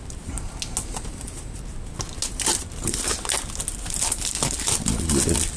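Crinkling and rustling of a cardboard and plastic product box handled by hand: a couple of light clicks about half a second in, then a dense run of crackles through the second half.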